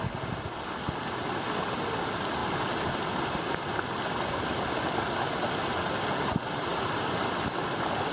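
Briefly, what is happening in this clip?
Water rushing down a waterslide flume.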